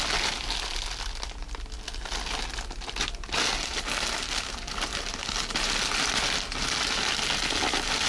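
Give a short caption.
A plastic mailer bag and the clear plastic bag inside it crinkling and rustling as they are handled and opened.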